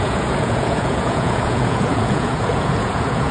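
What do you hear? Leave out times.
Shallow stream flowing over rocks and pebbles: a steady rush of water.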